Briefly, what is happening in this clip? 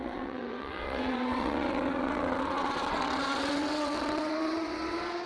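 Race-prepared supercars on track, among them a Lamborghini and a McLaren 720S GT3, driving through corners one after another: the engine note climbs and drops as they accelerate, shift and brake.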